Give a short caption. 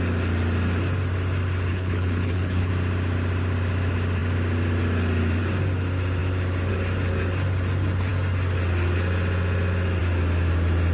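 125B hydraulic excavator's diesel engine running steadily, heard from the operator's seat, its note shifting a little a few times as the boom and bucket are moved.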